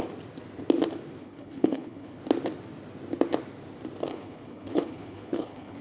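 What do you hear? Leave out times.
Chunks of multani mitti (Fuller's earth clay) being bitten and chewed.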